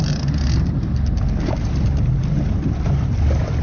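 Low, steady rumble aboard a fishing boat at sea, with wind buffeting the microphone.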